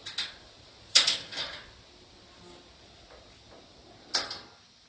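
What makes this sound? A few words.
knocks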